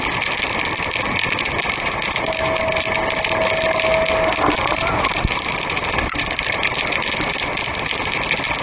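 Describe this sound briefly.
Underwater sound picked up through a GoPro Hero3's housing as it hangs on a line: a dense, continuous crackle of tiny clicks.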